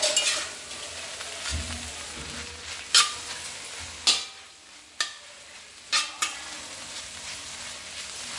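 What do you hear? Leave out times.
Food stir-frying in a metal pan: a spatula scraping and knocking against the pan many times at an irregular pace over a steady sizzle.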